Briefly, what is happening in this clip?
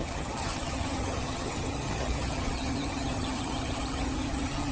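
Diesel engine of a Sakai SV515D single-drum road roller running steadily, a constant hum over a low pulsing rumble.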